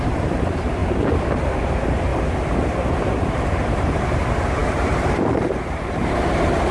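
Wind buffeting the microphone on a ship's open deck at sea, with the rush of the sea alongside the moving ship. One stronger gust comes just before five and a half seconds in, followed by a short lull.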